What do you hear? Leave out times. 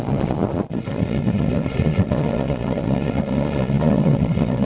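A train heard from inside its own carriage at an open window, hauled by an LMS Black Five two-cylinder 4-6-0 steam locomotive. The locomotive's exhaust and the coaches' wheels on the track run as a dense, steady rumble. The sound jumps abruptly at a few points.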